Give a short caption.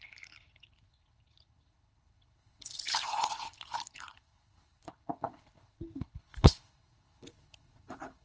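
Liquid poured in short measures from a steel jigger into a cocktail shaker, several brief pours and splashes with sharp metal clinks of the jigger and tins between them.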